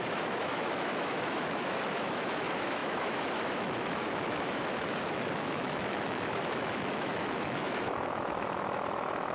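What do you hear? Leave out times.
Helicopter in flight heard from on board: a steady, dense noise of engine and rotor.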